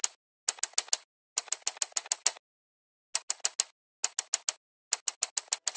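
Typewriter keys clacking in quick, irregular runs of a few strokes each, with short pauses between the runs.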